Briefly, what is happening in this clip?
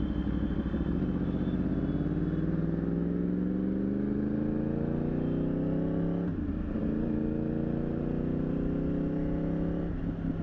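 Yamaha R1's inline-four engine pulling through the gears.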